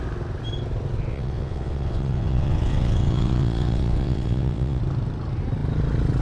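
Motorbike engines running with a low rumble that grows louder about two and a half seconds in, over a general street din.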